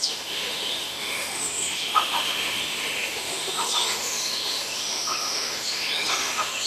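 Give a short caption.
Forest birds chirping and calling: many short, high whistled notes and sweeps mixed with buzzy trills.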